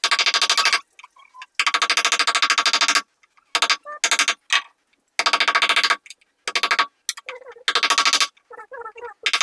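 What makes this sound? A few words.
chisel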